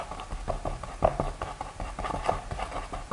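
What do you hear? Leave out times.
Paintbrush working paint on a palette.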